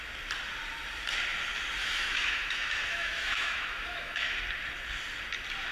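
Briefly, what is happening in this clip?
Ice hockey play: skate blades scraping and carving on the ice in uneven swells, with irregular sharp clacks of sticks and puck.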